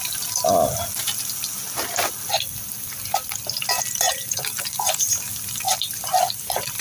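Shallots, garlic, whole chilies and dried anchovies frying in hot oil in a steel wok, a steady sizzle broken by many sharp pops and crackles, which come from the whole chilies bursting in the oil.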